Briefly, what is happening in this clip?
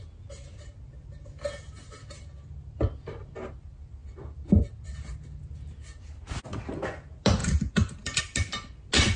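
Hi-Blow septic air pump's cover being fitted back on by hand.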